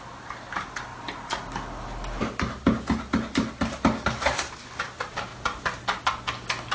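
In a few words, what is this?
brush and bowl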